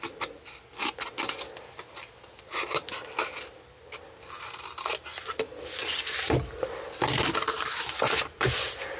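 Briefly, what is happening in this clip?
Small scissors snipping through black cardstock in short, separate cuts with pauses between, trimming the scored flaps off the ends of a box tray.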